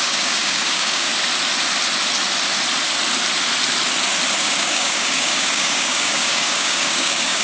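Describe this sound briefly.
Small waterfall with water rushing steadily over stone, an even hiss that does not change.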